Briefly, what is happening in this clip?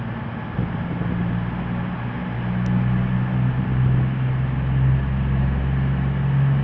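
CrossCountry Voyager diesel multiple unit coming in along the platform, its underfloor diesel engines making a steady low hum that grows louder as the train draws alongside.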